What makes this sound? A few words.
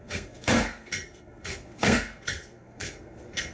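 sword strike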